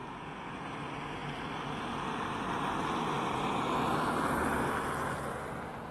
Soundscapes > Urban
voice 14-11-2025 2 car
CarInTampere, vehicle, Car